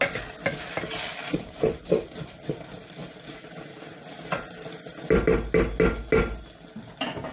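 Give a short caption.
Wooden spatula stirring and turning cooked rice in a rice cooker's nonstick inner pot: soft scraping with scattered light knocks.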